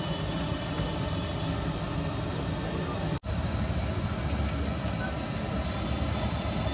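Masala-coated fish pieces deep-frying in hot oil in a large iron kadai over a gas burner: a steady sizzle with a low rumble underneath. The sound cuts out for an instant about three and a half seconds in.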